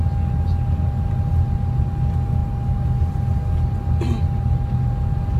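Cabin noise of a Sado Kisen jetfoil cruising foilborne at about 75 km/h: a steady low drone from its gas-turbine waterjet propulsion, with one steady high tone running over it. The sound drops out briefly near the end.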